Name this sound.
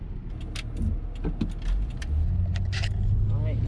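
car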